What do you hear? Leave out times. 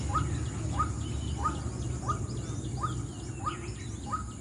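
Outdoor birdsong.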